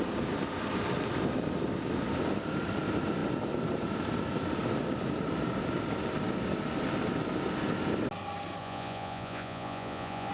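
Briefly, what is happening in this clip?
A tractor-mounted ditch-cleaning rotor churning mud and water out of a drainage channel: dense machine noise with a steady high whine.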